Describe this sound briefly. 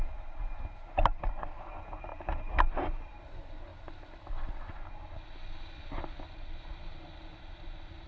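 Wind rushing over an action camera's microphone during a tandem paraglider flight.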